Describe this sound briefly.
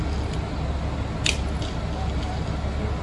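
Steady low drone of fire trucks' diesel engines running at the scene.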